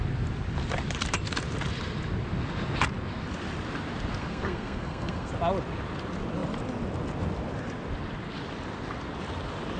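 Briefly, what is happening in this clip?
Sea surf breaking and washing over a rocky shore, with wind buffeting the microphone.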